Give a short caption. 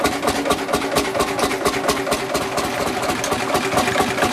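Vintage tractor engine running at a steady idle, its exhaust beating in an even rhythm of distinct pulses.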